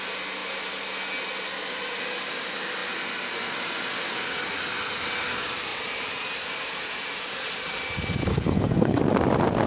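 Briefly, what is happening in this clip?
Electric ducted fan of a Freewing L-39 model jet, an 80 mm fan on an inrunner motor, running steadily at low throttle.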